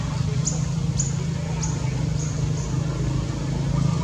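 A steady low engine-like hum runs throughout. Over it come short high chirps, about one every half second, that fade out after about three seconds.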